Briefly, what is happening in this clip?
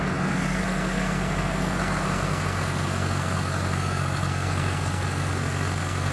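Diesel engine of a drill rig and screw compressor set running steadily.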